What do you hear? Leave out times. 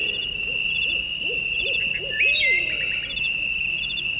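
Wild outdoor ambience.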